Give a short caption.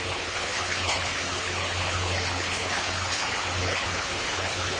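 Steady electric fan running: a low hum under an even rush of air.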